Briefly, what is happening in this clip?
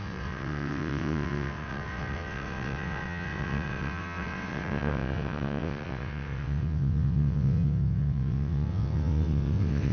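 1991 Yamaha TZR125's single-cylinder two-stroke engine pulling away and accelerating through the gears, its pitch climbing with each pull.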